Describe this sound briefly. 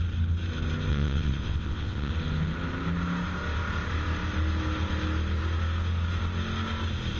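Bomber stock car's engine running hard under race load, heard from a hood-mounted camera, its pitch rising and falling several times as the car accelerates and lifts around the oval.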